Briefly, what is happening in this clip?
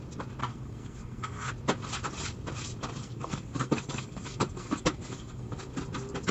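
Broom scrubbing a wet tiled floor, faint.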